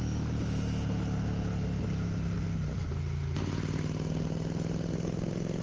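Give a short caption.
Motorcycle engine running steadily.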